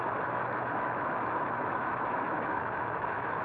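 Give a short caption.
Two-stroke moped engine running at a steady cruising speed, heard from on board while riding. It makes an even, high-pitched drone that holds one pitch throughout, with no shifts or revving.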